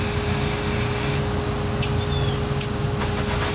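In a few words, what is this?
spray can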